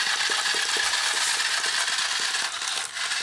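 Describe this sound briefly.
Radio-control toy tarantula's small motor and gearbox running as it walks, with a steady mechanical whirr and rapid clicking and rattling of its legs.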